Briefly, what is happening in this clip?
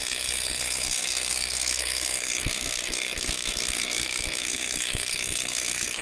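Neiko 3/8-inch cordless impact wrench hammering on truck lug nuts torqued to 130 foot-pounds, driving them through a 3/8-to-1/2-inch socket adapter.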